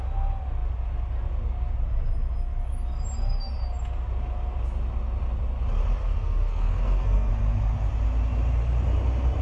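London double-decker bus running, its engine rumbling steadily, with a few brief high squeaks in the first seconds. About six seconds in the rumble grows and a faint whine rises in pitch as the bus pulls away and speeds up.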